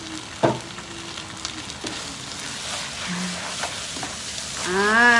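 Kuey teow noodles sizzling in a hot non-stick wok on a gas burner, tossed with a wooden spatula that scrapes and knocks once about half a second in. Near the end a person's voice makes one drawn-out sound that rises and then falls.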